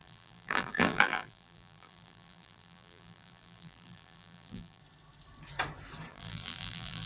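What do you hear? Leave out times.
Nori-wrapped chicken-mince rolls sizzling in a frying pan on a gas burner.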